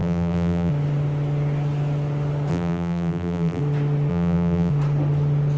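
Plywood-mill machinery running with a loud, steady low hum that holds an even pitch, along with a few fainter steady tones above it. A faint knock of veneer being handled comes about two and a half seconds in.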